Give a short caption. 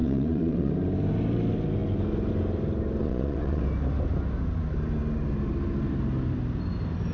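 Steady motor-scooter ride noise with wind rumble on the microphone.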